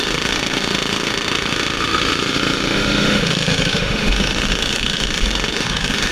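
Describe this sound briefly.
GP-class racing lawn mower engine, governed at 3650 RPM, running hard without a break, with a thin whine that rises in pitch several times.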